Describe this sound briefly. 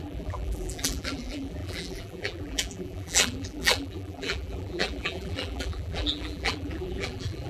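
A person chewing and crunching food close to the microphone: irregular sharp crunches and mouth smacks, a few louder than the rest.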